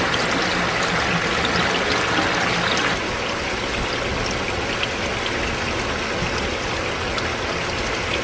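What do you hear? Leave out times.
Water trickling and splashing down through a trickle filter tower of stacked plastic crates filled with lava rock, a faint, steady pour.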